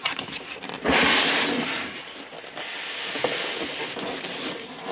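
Cardboard box being opened: a few light clicks of the flap, then a long rubbing scrape from about a second in as the foam inner box slides out of the cardboard sleeve. The scrape is loudest at first and goes on more quietly until it stops near the end.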